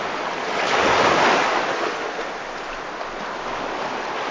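Ocean surf washing up a sandy beach: a small wave breaks and surges in, loudest about a second in, then settles into a steady hiss of foam.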